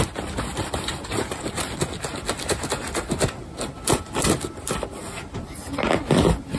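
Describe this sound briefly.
A cat pawing and scrabbling at a cloth floor cushion on tatami.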